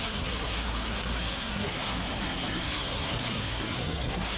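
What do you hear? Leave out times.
Wind buffeting the microphone over the low, steady rumble of an Airbus A330 airliner's jet engines at taxi power.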